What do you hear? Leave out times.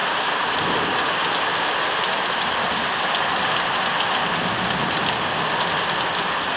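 Rain falling steadily in a thunderstorm, an even rush of rain noise.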